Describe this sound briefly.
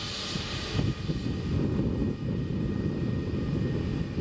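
Airbus A320neo's CFM LEAP-1A turbofans running at taxi power as the airliner rolls past and turns onto the runway: a steady jet whine over a rumble. Late on the high whine drops away and the lower rumble grows stronger.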